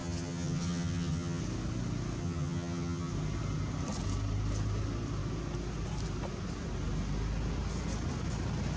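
A motor vehicle engine's steady low rumble, swelling slightly about halfway through.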